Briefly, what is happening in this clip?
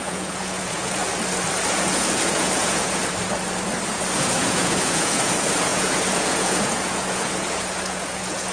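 Sea surf washing over a rocky shore.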